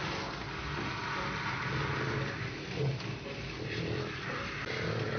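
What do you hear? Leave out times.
Water from a handheld shower head spraying onto a wet French bulldog's coat, a steady rushing hiss.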